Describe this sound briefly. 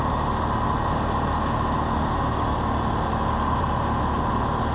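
ATV engine running at a steady riding speed, mixed with rushing wind and road noise.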